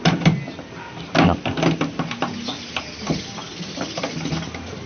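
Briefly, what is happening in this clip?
Irregular metallic clicks and light scraping as a wire is worked inside the rear-hatch door latch of a Toyota van to trip the lock.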